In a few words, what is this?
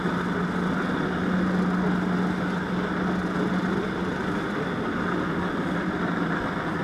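jet ski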